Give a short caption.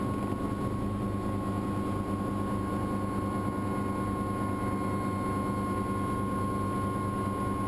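Helicopter engine and main rotor running in flight, heard from inside the cabin: a loud, steady low drone with a constant higher whine over it.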